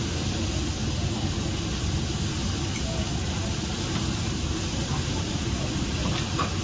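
Food sizzling on a teppanyaki griddle, a steady hiss, with a faint tap near the end.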